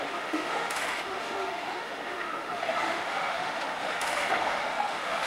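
Canal water lapping and sloshing steadily close to the microphone, with a few faint splashes.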